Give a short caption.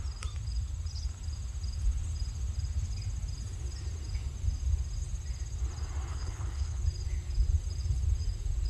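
Crickets chirping steadily in a high, pulsing trill, over a low rumble.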